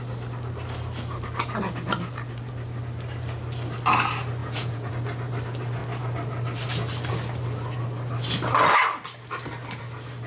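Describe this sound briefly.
Dogs panting as they jostle.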